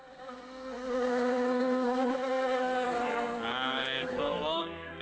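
Bee-like buzzing that fades in and holds a steady, wavering drone. Past the middle it breaks into short rising glides in pitch.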